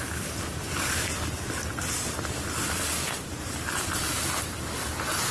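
Footsteps swishing through tall grass, with a long wooden pole brushing the grass, a few light knocks and a low steady hum underneath.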